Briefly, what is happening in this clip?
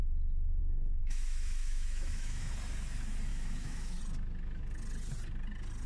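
Scania OmniCity city bus heard from inside.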